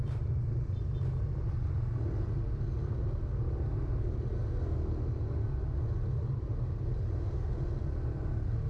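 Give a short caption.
Motorcycle engine running while riding along in traffic, heard from on the bike with a steady low rumble of wind on the microphone.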